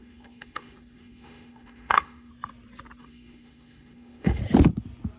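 A few light clicks of metal tools and parts on a workbench, then a loud thump and rubbing of the phone being handled and moved, starting about a second before the end. A faint steady hum runs underneath.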